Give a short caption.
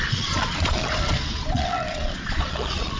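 A fishing net pulled in by hand over the side of a wooden outrigger canoe: water trickles and drips off it, with scattered clicks and knocks against the boat.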